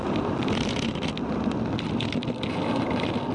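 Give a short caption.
Mk6 Volkswagen Golf GTI's APR Stage 1-tuned, turbocharged 2.0-litre four-cylinder heard from inside the cabin under hard track driving. The engine note rises several times, each climb ending as it drops back at a shift or lift, over steady road and wind noise.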